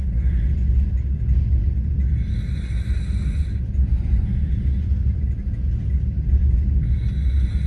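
Men snoring in a sleeper-train compartment, one snore about every four to five seconds, over the steady low rumble of the moving train.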